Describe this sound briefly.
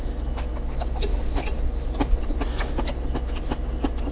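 Close-miked chewing and wet mouth sounds of a person eating a mouthful of bibimbap: many small sharp clicks and smacks with a few longer moist swells. A faint steady hum sits underneath.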